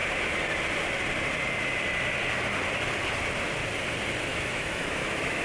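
Steady, even ride noise of a Yamaha scooter under way, with wind and engine blended into one hiss, and a faint high whine that slides slightly lower early on.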